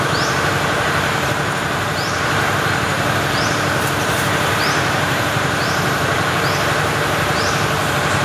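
Steady chorus of forest insects, an even hiss, with a short high rising chirp repeating about once a second.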